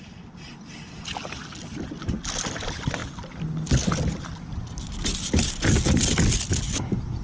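A small striped bass splashing and thrashing at the surface beside a plastic kayak as it is reeled in and grabbed, with irregular splashes and knocks that are heaviest a little past halfway.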